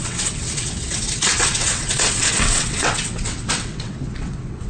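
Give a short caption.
Plastic crinkling and clicking as trading cards are handled and put into protective cases.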